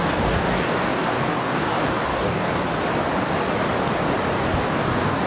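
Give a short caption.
Flooded river rushing fast over a submerged riverside walkway, a steady, even noise of flowing water.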